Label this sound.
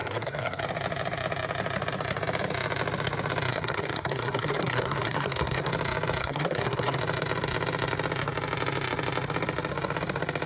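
dragster engine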